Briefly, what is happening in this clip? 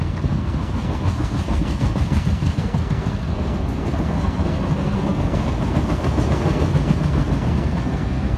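Freight train cars, boxcars and covered hoppers, rolling steadily past close by: a continuous rumble and rattle of steel wheels on rail, with occasional sharp clicks.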